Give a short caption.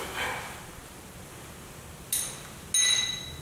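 Metal hand tools clanking and clinking: a run of irregular knocks and clinks, several with a short metallic ring.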